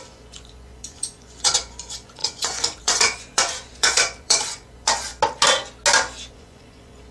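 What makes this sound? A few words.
cutlery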